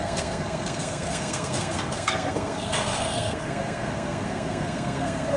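Steady busy street-stall noise over oil frying on a large iron tawa, with clinks and scrapes of a metal spatula on the griddle and a short metallic ring about halfway through.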